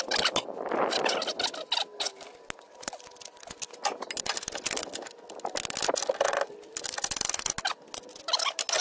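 Metal clinks, knocks and scrapes of tools and Ford Territory front suspension parts as the replacement ball joint on the lower control arm is levered up into the steering knuckle with a pry bar. Sharp clicks run throughout, with a dense rattling stretch about five and a half to seven and a half seconds in.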